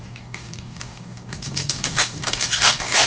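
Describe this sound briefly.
A foil trading-card pack being torn open and crinkled by hand: a few soft clicks early.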